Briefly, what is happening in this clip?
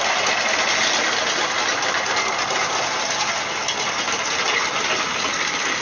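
Lego electric toy train running on its plastic track: a steady motor whir with wheels rattling and ticking over the rails.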